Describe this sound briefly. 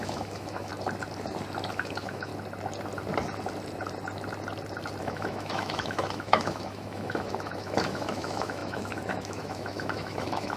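Coconut-milk chili sauce simmering in a steel pot with a soft, steady bubbling and popping as it reduces over low heat and thickens. A wooden spoon stirring in the pot gives a few sharper clicks.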